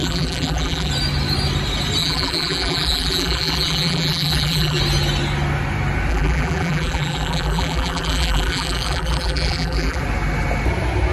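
GWR Hitachi Intercity Express Train rolling slowly through the station, its engines giving a low steady hum. A high squeal from the wheels on the rails swells and fades twice.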